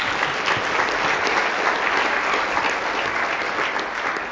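Audience applauding after a talk: many hands clapping together, steady and loud, beginning to fade near the end.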